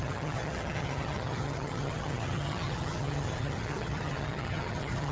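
Steady city road traffic: cars, motorcycles and a truck passing on a wide boulevard, a continuous low rumble of engines and tyres with no single vehicle standing out.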